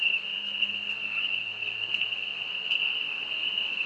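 A steady, high-pitched chorus of calling animals, such as frogs or insects, from the wet woods. A faint low hum fades out within the first two seconds.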